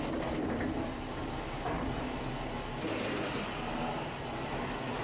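Diesel railcar's pneumatic doors closing at a station stop: a hiss of air that stops just after the start, a knock about two seconds in, and a second knock with a short hiss about three seconds in, over the railcar's idling diesel engine.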